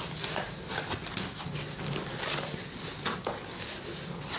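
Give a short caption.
Cardboard shipping box being opened by hand: flaps folded back and a foam packing sheet lifted out, giving irregular crinkling, rustling and scraping with scattered sharp clicks.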